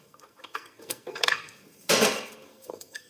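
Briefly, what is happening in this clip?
Metal on metal clanking, scraping and clinking as the clutch pack of an Audi multitronic CVT gearbox is pried loose with a long screwdriver and worked out of the aluminium case. Irregular knocks throughout.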